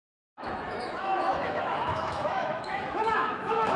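Silence, then about three-quarters of half a second in, the sound of a basketball game in a gym cuts in: a ball being dribbled on the hardwood floor over the voices of the crowd, with a hall echo.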